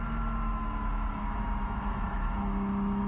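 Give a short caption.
Porsche Cayman S flat-six engine heard from inside the cabin, accelerating hard through the gears.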